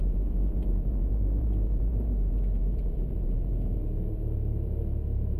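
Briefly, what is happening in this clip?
Toyota MR2 Turbo's engine heard from inside its open-roofed cabin, revving up and down as it is driven hard through an autocross course, under a heavy low rumble.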